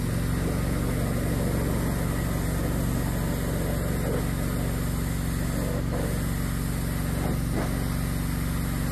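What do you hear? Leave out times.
Small petrol-engine pressure washer running steadily.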